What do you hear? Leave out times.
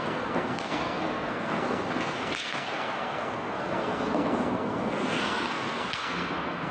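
Ice hockey skates scraping and carving on rink ice in a steady hiss, with several sharp clacks of sticks striking the puck scattered through it.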